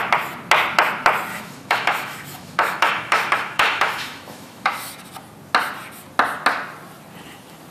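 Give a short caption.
Writing on a board: an irregular run of short taps and scrapes as the letters and formulas are drawn, clustered in quick groups with brief pauses between.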